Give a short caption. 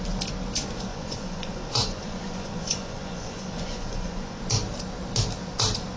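Bump key in a 5-pin cylinder lock being struck: sharp metallic taps at irregular intervals, about fifteen in all, a few louder than the rest, as the pins are knocked toward the shear line without the lock opening.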